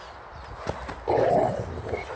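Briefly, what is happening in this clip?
Boxer dog growling in play with a ball held in its mouth, in four bursts.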